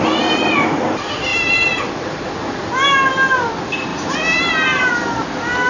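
Tabby cats meowing repeatedly: about six separate meows, each rising and then falling in pitch.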